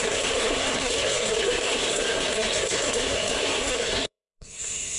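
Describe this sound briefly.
Shower water spraying onto plastic cosmetic tubes and a jar, a steady hiss broken by two cuts.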